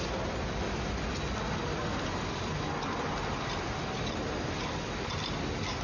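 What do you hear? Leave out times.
Small clicks and snaps of hands handling plastic pneumatic tubing and fittings inside a mask-making machine.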